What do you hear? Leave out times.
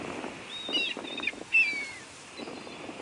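Small sea waves washing onto a sandy shore in a steady wash.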